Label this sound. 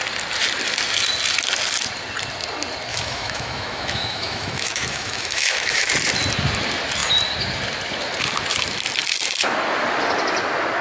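plastic wrapper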